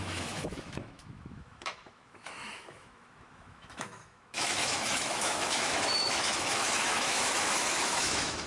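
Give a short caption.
Plastic tackle boxes clacking and a storage drawer sliding shut, with a few sharp clicks of its latch.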